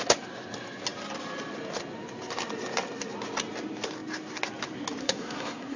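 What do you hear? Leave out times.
Thin plastic puzzle-lamp pieces rustling and clicking as they are bent and snapped into each other by hand.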